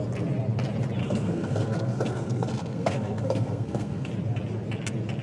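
Low murmur of voices from a tennis stadium crowd, with scattered light clicks and knocks.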